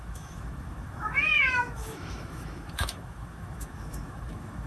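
A cat meows once, a single rising-then-falling call, yelling for attention. About a second later there is one sharp click, with a few faint ticks around it.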